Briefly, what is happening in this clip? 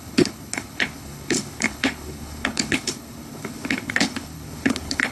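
Long acrylic fingernails tapping on a hard, glossy plastic face mask.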